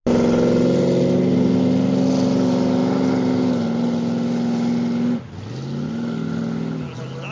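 Race boat engine running at high revs with a steady note. Past the halfway mark it drops to a quieter engine note that rises in pitch and then holds.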